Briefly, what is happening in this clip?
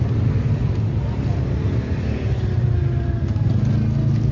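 Motor scooter engine idling steadily close by, a constant low hum, with other road traffic passing.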